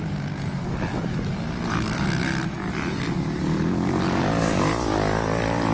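Motocross bike engines running and revving, the pitch climbing and falling several times in the second half.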